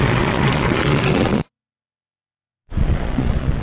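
Rumbling, crackling noise of a camera being jostled inside a moving truck, over a steady low engine hum. It cuts off abruptly about one and a half seconds in; after about a second of dead silence a quieter outdoor rumble begins.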